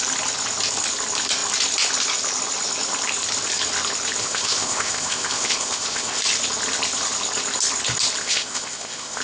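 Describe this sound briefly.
Chicken hang le curry simmering in a steel wok: a steady bubbling hiss.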